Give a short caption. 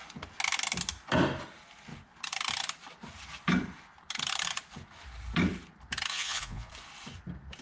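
Socket ratchet clicking in a dozen or so short bursts with pauses between, as the oil filter housing cap is snugged up with an oil filter cap socket.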